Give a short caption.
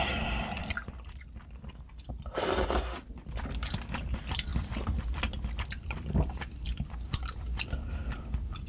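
Close-miked eating sounds: wet chewing.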